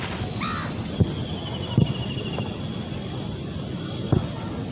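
A football kicked on grass: four dull thuds from the foot striking the ball, the loudest about two seconds in.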